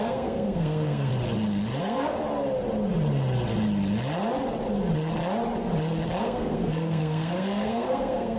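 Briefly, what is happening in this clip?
Lamborghini Murciélago LP640's V12 free-revving through a catless, valved Fi Exhaust system, loud.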